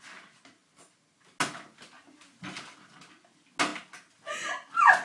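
Sharp knocks and clatter of things being handled and set down on a wooden table, a few separate hits, then a louder burst of clatter with a short falling squeal near the end.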